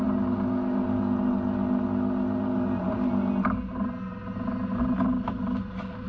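A boat's outboard motor running steadily, its note shifting about four seconds in, with several sharp knocks as a lobster pot is handled at the rail near the end.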